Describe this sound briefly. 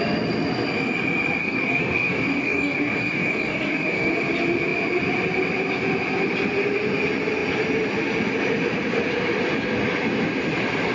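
Moscow Metro train pulling out of the station.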